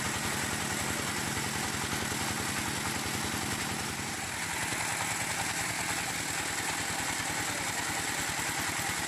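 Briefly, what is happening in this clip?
Dong Feng single-cylinder diesel engine of a two-wheel tractor running steadily and loudly, driving a rice-tube puffing extruder.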